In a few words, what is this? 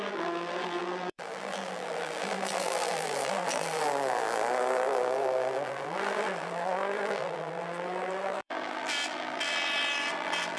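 rally car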